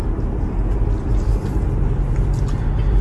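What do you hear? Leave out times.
Steady low rumble of road and engine noise inside a moving car's cabin, heard while driving at highway speed.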